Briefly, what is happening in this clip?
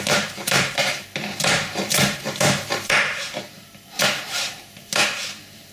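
Kitchen knife chopping a cold cooked sausage on a cutting board.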